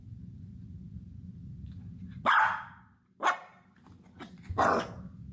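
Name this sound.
dog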